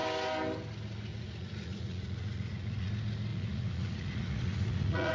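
Diesel freight locomotive horn sounding a steady multi-tone blast that stops about half a second in, then a second blast starting near the end. Underneath runs the steady low rumble of the passing freight train.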